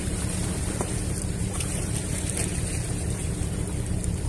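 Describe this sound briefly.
Steady wind rumbling on the microphone over the wash of the sea against a rock breakwater, with a faint steady hum beneath.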